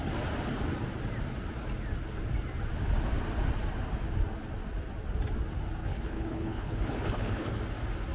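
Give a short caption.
Ocean surf washing onto a sandy beach, swelling and easing, with wind buffeting the microphone.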